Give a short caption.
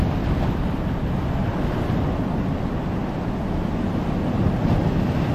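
Ocean surf breaking and washing over rocky shoreline in a continuous rush, with wind buffeting the microphone.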